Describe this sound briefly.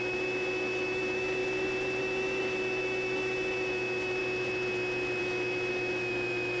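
Motor and propeller of a radio-controlled plane in steady cruise, heard close up from a camera on board: a loud, even drone with a high whine above it, holding nearly the same pitch throughout.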